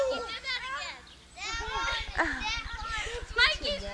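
Excited, high-pitched children's voices calling out during rough-and-tumble play. A steady low buzz comes in about halfway through.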